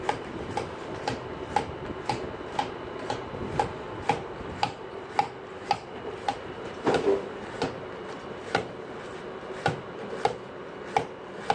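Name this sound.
tapping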